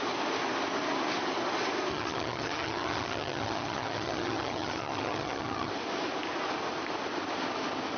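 Dirt modified race car engine running on the track, heard from a distance as a steady, even noise.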